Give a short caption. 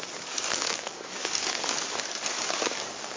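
Dry reed stalks rustling and crackling as a person pushes through a dense reed bed, in uneven surges of swishing.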